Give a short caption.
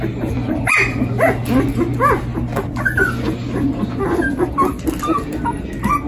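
Schapendoes puppies whimpering and squeaking continually.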